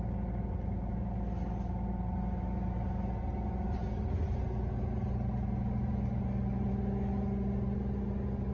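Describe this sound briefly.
Scania N94UD double-decker bus under way and driven hard: a loud engine rumble with a whining differential, its several whining tones slowly rising and falling with road speed.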